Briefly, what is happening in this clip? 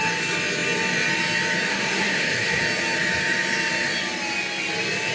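Black & Decker cordless handheld vacuum running steadily, its motor giving a high, even whine over a rush of air, as it is worked over a carpet mat.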